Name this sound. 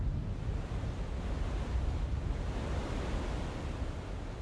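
sea water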